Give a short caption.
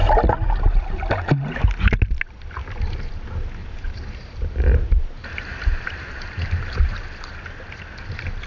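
Water rushing and sloshing around a Greenland kayak as it capsizes and is rolled back up, with muffled underwater rumbling and sharp knocks against the hull while submerged.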